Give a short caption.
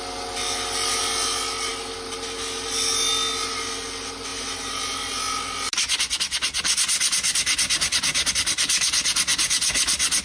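A Scheppach bench sander's motor hums steadily as a wooden cleaver handle is pressed against its sanding disc.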